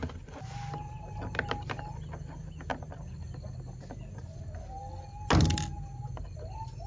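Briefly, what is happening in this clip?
Scattered clicks and taps of fingers handling the plastic parts and wire connectors inside a washing machine's control panel.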